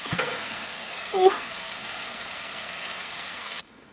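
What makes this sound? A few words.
frying food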